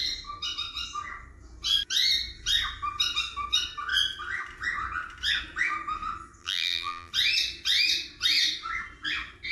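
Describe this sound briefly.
Pet cockatiels chirping almost without pause, in rapid runs of short, high chirps.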